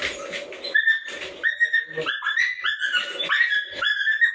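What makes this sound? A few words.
dog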